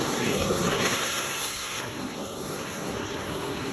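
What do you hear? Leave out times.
Wet/dry shop vacuum running steadily, its hose nozzle sucking spotted lanternflies off tree bark. The rush of air shifts in tone a few times as the nozzle moves over the bark.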